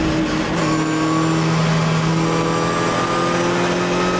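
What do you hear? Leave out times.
Ginetta race car engine heard from inside the cockpit on a flat-out lap. The engine note climbs steadily under acceleration, steps down sharply at each upshift, and falls away under braking for corners.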